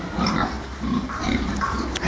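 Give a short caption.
A pen of domestic pigs calling: many short, overlapping calls throughout.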